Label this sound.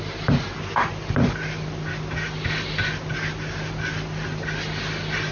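paintbrush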